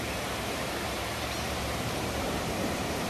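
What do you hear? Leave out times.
Small waves breaking and washing up a sandy beach in a steady rush of surf.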